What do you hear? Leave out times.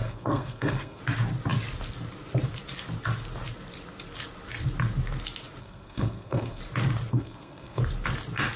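A thick, wet sweet-potato and almond filling being mixed in a glass bowl: irregular soft squelches with short knocks and clicks against the glass.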